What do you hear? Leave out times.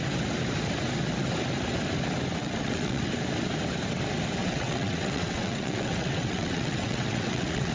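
Four Wright R-1820 Cyclone nine-cylinder radial engines of a Boeing B-17G Flying Fortress running together at idle, a steady, unbroken propeller-and-engine rumble.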